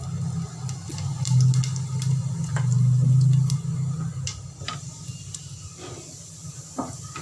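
Cumin seeds sizzling in hot oil in a pressure cooker, with scattered sharp crackles and pops, over a low hum that fades about halfway through.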